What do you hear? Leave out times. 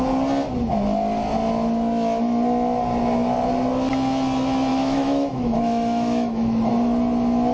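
Race-tuned VW Polo's 1.3-litre four-cylinder engine heard from inside the cabin, held at high revs through a slalom run, with brief dips in pitch.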